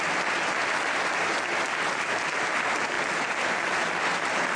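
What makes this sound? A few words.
applause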